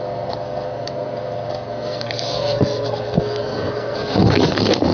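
A steady mechanical hum with two faint clicks, then a louder burst of rustling and knocking about four seconds in.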